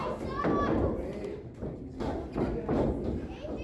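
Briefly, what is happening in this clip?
Spectators' voices, children among them, shouting and calling out, with several heavy thumps from bodies and feet hitting the wrestling ring.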